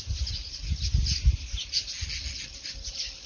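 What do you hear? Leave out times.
Small birds chirping steadily in the background, with dull low knocks now and then from hands working the dough and cookie mould.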